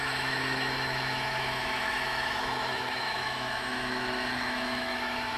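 Electric RC helicopter (an Align T-Rex 600E in a scale MD500E body) in flight: steady electric-motor whine and rotor hum, with small shifts in pitch as it manoeuvres.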